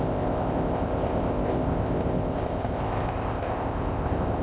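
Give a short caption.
Pitts S-1S aerobatic biplane's engine and propeller running in flight: a dense rush over a low drone.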